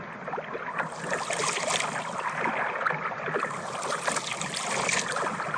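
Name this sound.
water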